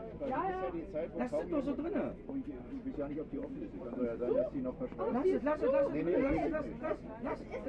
Flohmarkt, Mauerpark, Plattenhändler - Fohmarkt, Mauerpark, Plattenhändler
Berlin, Germany